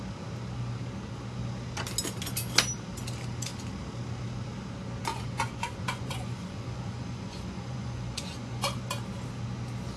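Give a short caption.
Light clinks and taps of metal utensils against dishes, in several short clusters, over a steady low hum.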